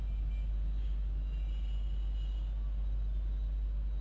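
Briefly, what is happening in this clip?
Busy mixed street traffic of cars, auto-rickshaws and motorbikes: a steady loud rumble with a deep hum underneath and short high tones now and then.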